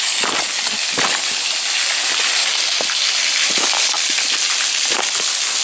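Small waterfall trickling and splashing onto a rock and gravel bed, a steady hiss, with irregular crunching footsteps on loose stones.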